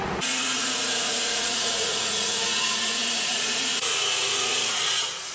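Handheld angle grinder running. About half a second in it bites into the edge of a sintered stone slab and grinds it with a loud, steady rasp for almost five seconds, then lifts off and runs free more quietly near the end.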